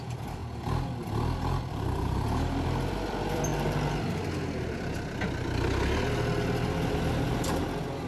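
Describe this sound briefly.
Farm tractor's diesel engine working under load, revving up and down repeatedly.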